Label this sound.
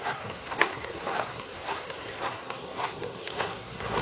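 footsteps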